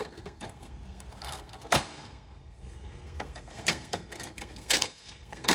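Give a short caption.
Plastic covers and panels of an HP LaserJet 4200 laser printer being pulled off by hand: a run of irregular sharp plastic clicks and knocks with rustling handling noise between.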